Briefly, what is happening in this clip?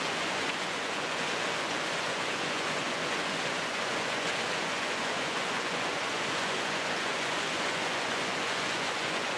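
Mountain stream rushing over moss-covered boulders in small cascades.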